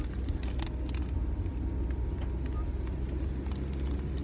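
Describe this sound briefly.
Steady low rumble of a car's engine and road noise heard inside the cabin, with a few faint light clicks.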